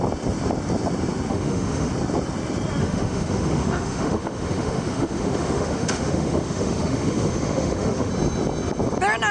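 Wind buffeting the microphone on a moving sailboat, with water rushing along the hull, a steady dense rush. Near the end, a short high-pitched voice cry.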